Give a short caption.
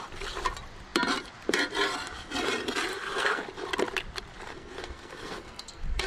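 Boiled crabs being added to masala gravy in a wok and stirred: repeated sharp knocks and clatters of crab shells against the metal pan, with wet sloshing of the gravy.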